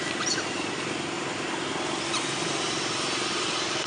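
Steady low hum in the background, with a few faint, brief high chirps scattered through it.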